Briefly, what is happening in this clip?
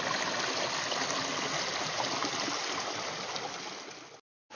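Shallow, fast stream running over rocks and boulders.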